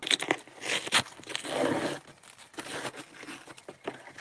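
A cardboard parcel being unpacked: packing tape tearing and cardboard and bubble wrap rustling and crinkling, in a quick run of crackles and scrapes.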